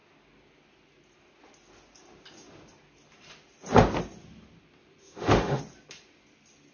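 Freshly washed bed linen being shaken out by hand: cloth rustling, then two loud flaps of the fabric about a second and a half apart, near the middle.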